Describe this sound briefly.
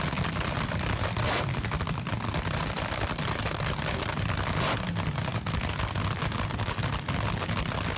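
Drag-race engines running loud on open headers while flames shoot from the pipes, with a few sharp cracks along the way.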